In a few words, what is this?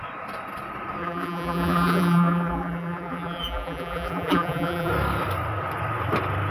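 vehicle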